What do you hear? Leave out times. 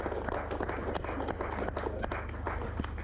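Small crowd applauding: a steady patter of many hand claps.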